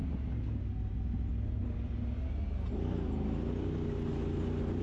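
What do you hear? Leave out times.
Side-by-side UTV engine running on the trail, its pitch falling and rising as the throttle comes off and on.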